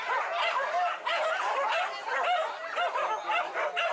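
A pack of boar-hunting dogs yelping and whining, many voices overlapping in a continuous chorus of short rising and falling cries.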